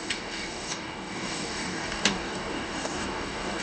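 Steady electrical hum from a variac and the tube power supply it feeds, with a couple of light clicks as the variac knob is turned down.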